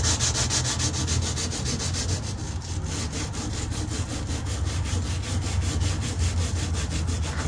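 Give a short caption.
Sandpaper rubbed by hand along a steel KA-BAR knife blade in quick, even back-and-forth strokes, wearing the black finish off the steel.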